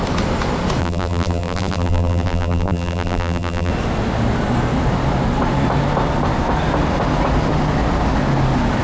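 Steady low rumble of a moving vehicle, with a quick run of clicks, about five a second, in the second half.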